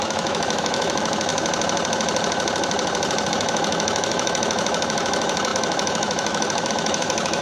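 Pfaff Quilt Expression 4.2 computerized sewing machine stitching a decorative pattern at a steady, fast rate, starting suddenly. This is a test run after a thread-tension repair.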